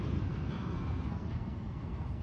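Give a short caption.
Boeing 777 twin-engine jet airliner taking off at takeoff thrust.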